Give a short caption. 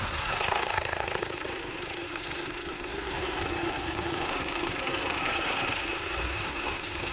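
Large electric-powered RC scale model of a Bell 206 helicopter, with a 3.37 m main rotor, flying past: the steady whine of its electric drive under the rotor noise.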